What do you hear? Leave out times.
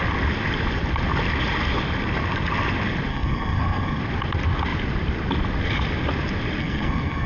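River water rushing steadily around a kayak running a riffle, with a few sharp clicks or knocks.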